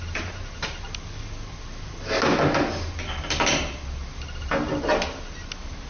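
Steel planetary gear-set parts of an automatic transmission, a ring gear and planet carrier, handled and set down on a workbench: a few scattered metal clinks and clunks, the loudest about two and a half and three and a half seconds in.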